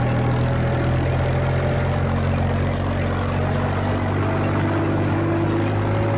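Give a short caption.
Tractor engine running steadily with an even low hum.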